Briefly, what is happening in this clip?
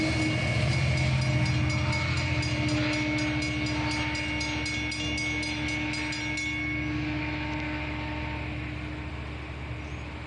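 Railroad crossing bell ringing rapidly while a Metra commuter train of bilevel cars passes through the crossing.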